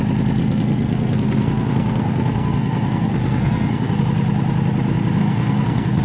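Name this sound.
motorcycle engine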